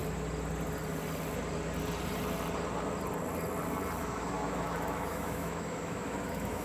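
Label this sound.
airship engine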